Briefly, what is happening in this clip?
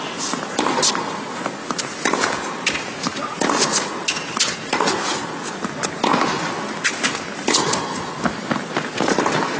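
Tennis rally.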